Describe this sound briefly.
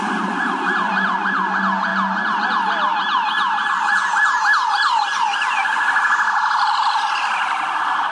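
Police car siren sounding in a fast, continuously repeating up-and-down yelp, with a lower rumble underneath.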